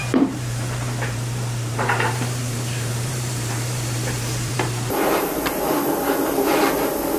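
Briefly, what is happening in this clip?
Small metal hand tools tapping and clinking at a jeweller's bench.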